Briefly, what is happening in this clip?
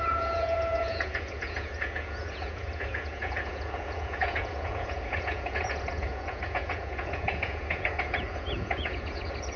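Distant passenger train hauled by an LDH diesel-hydraulic locomotive.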